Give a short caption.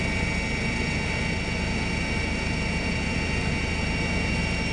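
Helicopter running in steady flight, heard from aboard: a constant high whine over a low rumble, unchanging throughout.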